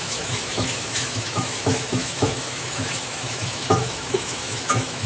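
Onions, tomatoes and green chillies with ginger-garlic paste sizzling in oil in a steel pan as a wooden spatula stirs them, with irregular scrapes and knocks of the spatula against the pan, the sharpest near the end.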